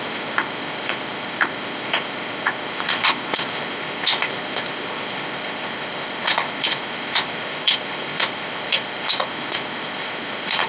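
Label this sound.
clicks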